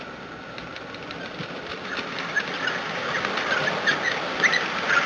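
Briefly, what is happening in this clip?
5-inch gauge ride-on miniature train running past on curved track.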